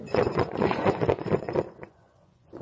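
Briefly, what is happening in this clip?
A folding camp chair being handled and opened.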